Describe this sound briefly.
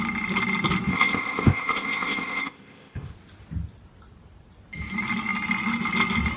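A small brushless outrunner motor spinning a belt-driven pair of HDPE pulleys, with a high electric whine. After a few clicks and a short steady run that stops.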